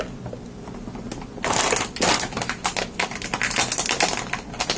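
Keyboard packaging crinkling as it is handled, a dense run of irregular crackles starting about one and a half seconds in.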